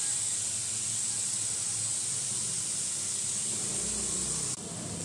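Diced pointed gourd and potato sizzling in ghee in a non-stick frying pan: a steady frying hiss that drops a little near the end.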